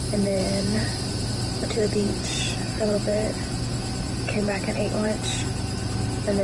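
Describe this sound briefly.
Steady high-pitched insect chorus of crickets or katydids chirring, with faint low voices coming and going underneath.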